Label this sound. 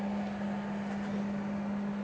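MIG welder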